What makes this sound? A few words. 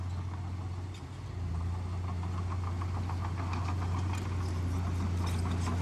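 bulldozer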